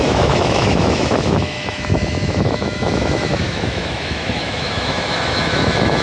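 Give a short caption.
Radio-controlled paramotor model's propeller motor running with a steady whine, under heavy wind buffeting on the microphone.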